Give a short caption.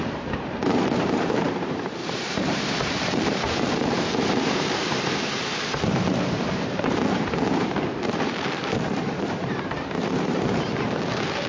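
Fireworks display: aerial shells bursting one after another in a near-continuous run of bangs.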